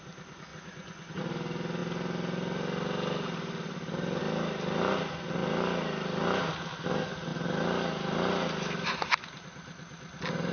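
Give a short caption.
ATV engine revving as it is driven through a muddy pond, the throttle worked up and down so the pitch rises and falls over and over.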